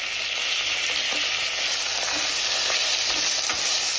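Sliced tomatoes and onions sizzling steadily in hot oil in a non-stick pot, softening as they fry. A steel ladle stirs them, with a few light scrapes and ticks against the pan.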